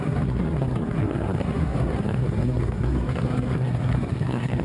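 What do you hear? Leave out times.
MikroKopter quadcopter's electric motors and propellers running in flight.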